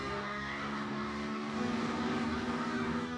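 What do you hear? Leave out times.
Yamaha 70 hp outboard motor running a speedboat at speed.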